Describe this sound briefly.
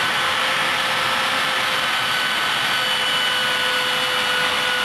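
Makeshift electric belt sander (a converted angle sander) switching on and running with a steady motor whine, its belt grinding the tarnish off a hardened steel knife blade.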